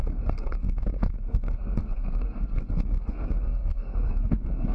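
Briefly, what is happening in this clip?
Mountain bike being ridden over a rough trail, picked up by an action camera mounted on the bike or rider: steady wind rumble on the microphone with frequent rattles and knocks from the bike over bumps.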